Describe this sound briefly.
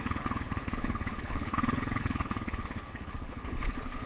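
ATV engine running as it is ridden, holding a steady pitch for long stretches.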